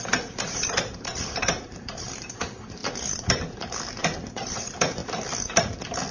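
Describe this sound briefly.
Socket ratchet clicking in quick runs of strokes as it spins the 1-1/16-inch nuts down the tie rods of a waterjet intensifier's end bells. The nuts are only being run down snug, not yet torqued.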